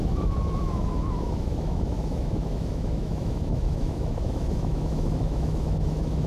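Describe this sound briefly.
Speedboat engine running steadily under heavy wind noise on the microphone.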